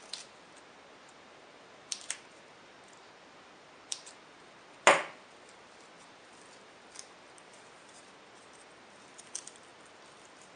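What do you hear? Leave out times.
Scattered small clicks and taps of hands working tape around a battery and a small motor mounted on a brush head.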